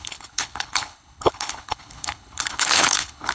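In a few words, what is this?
plastic wrapper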